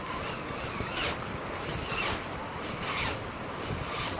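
Spinning reel being cranked to retrieve a lure, a rasping swish repeating about once a second, over a steady rush of wind and river water.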